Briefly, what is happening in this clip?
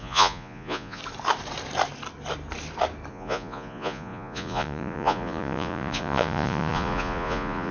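Close-up crunching and chewing of raw green vegetables.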